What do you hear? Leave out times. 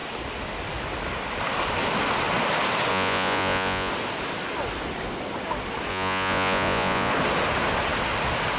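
Small waves breaking on a sandy beach.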